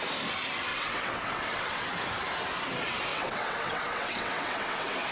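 Steam locomotive blowing off a steady hiss of steam around its cylinders as its drive wheels begin to turn slowly.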